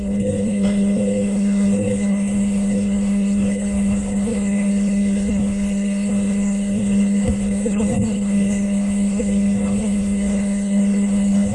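Indesit washing machine's drum motor running with a steady hum and a fainter high whine as the drum tumbles the wet wash load, then cutting out about eleven and a half seconds in at the end of the tumble.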